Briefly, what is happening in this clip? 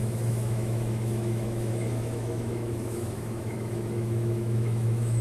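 Steady low mechanical hum, with a few faint steady tones above it.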